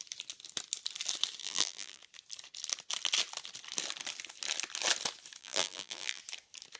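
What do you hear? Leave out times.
Foil wrapper of a 2009 Bench Warmer Archive trading-card pack crinkling and tearing as it is opened by hand.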